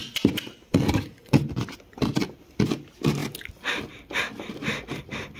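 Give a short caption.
Plastic toy horse figure being walked through coarse sand, its hooves scraping and crunching at each step.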